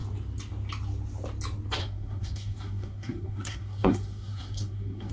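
Close-miked eating sounds: scattered soft clicks and squishes as fingers tear into fish and starch and mouths chew, with one louder click about four seconds in, over a low steady hum.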